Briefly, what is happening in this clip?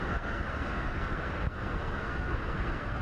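Steady rush of wind and airflow picked up by the onboard camera of a Blitz RC Super Skysurfer RC plane in flight, buffeting low down with a hiss higher up.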